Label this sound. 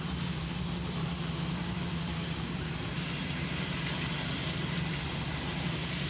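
tractor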